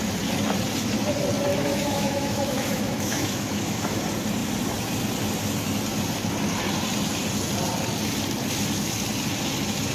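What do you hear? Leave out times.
Steady slaughterhouse hall din: a constant low hum under an even rushing hiss, with faint voices now and then.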